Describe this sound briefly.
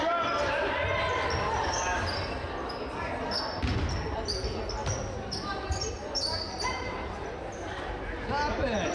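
Basketball game in play on a hardwood gym court: a ball dribbling and players' and spectators' voices calling out, echoing in the large gym.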